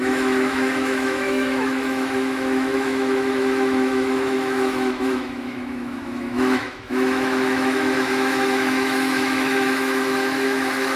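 Union Pacific Big Boy No. 4014 steam locomotive's whistle blowing loud, sustained blasts: a long blast, a short one about six and a half seconds in, then another long blast that holds to the end.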